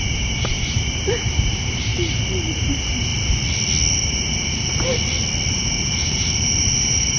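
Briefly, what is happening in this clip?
Night insect chorus: crickets and katydids trilling steadily at several high pitches.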